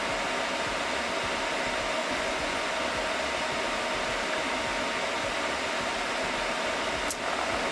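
Rack-mounted servers' cooling fans running, a steady whooshing whir with a faint hum in it. A single short click sounds near the end.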